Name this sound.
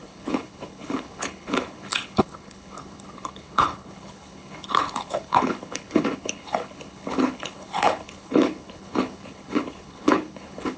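chewing chalk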